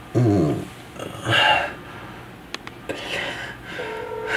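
A man groaning in pain: one falling moan, then strained, noisy breaths, with a few small clicks in between. A steady tone comes in about four seconds in.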